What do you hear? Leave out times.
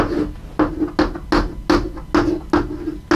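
Chalk tapping and scraping on a blackboard as an equation is written.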